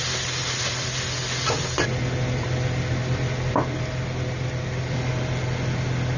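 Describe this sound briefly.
Onions and spices sizzling in hot oil in a wok, stirred with a metal slotted spatula that clinks and scrapes against the pan now and then.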